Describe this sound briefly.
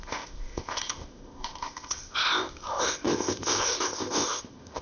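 Close-up eating sounds of a cooked crab being eaten by hand: shell crunching and cracking between the teeth and the meat being chewed, in irregular bites throughout.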